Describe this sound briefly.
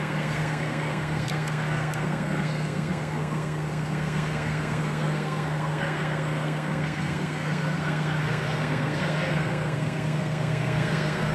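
A steady low machine hum, with faint intermittent creaks from the dry, unlubricated screw threads of a taper-lock bushing as the screws are torqued down with a torque wrench.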